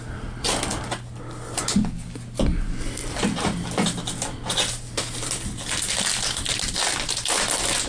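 Paper wrapper of a baseball card pack crinkling as it is handled, then tearing open. It is loudest in the last couple of seconds, with a faint steady hum underneath.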